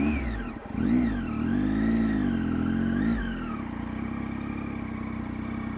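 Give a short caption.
Triumph Tiger 800 XCx motorcycle's three-cylinder engine under way. Its pitch rises and falls in repeated waves as the throttle is opened and closed.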